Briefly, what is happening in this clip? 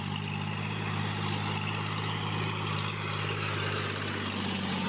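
John Deere 5045D tractor's three-cylinder diesel engine running steadily under load as its steel cage wheels churn through a flooded paddy field, with the splash and slosh of mud and water. The engine note dips briefly now and then.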